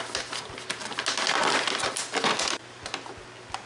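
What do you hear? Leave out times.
Plastic zip-top bag crinkling and rustling as it is handled, with irregular sharp crackles and clicks coming in clusters.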